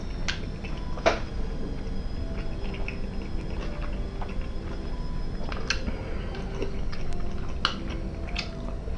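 Close-up chewing of a mouthful of meat cutlet, with wet mouth sounds and a handful of sharp clicks scattered through it.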